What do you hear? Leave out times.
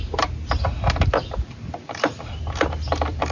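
Socket ratchet clicking in irregular runs while the battery hold-down bracket's bolt is tightened.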